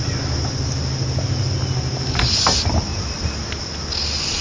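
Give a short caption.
Insects chirring steadily and high-pitched in the trees, with several short swishes of fly line as the rod is false-cast.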